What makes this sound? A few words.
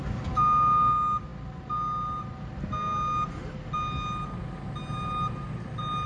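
reversing alarm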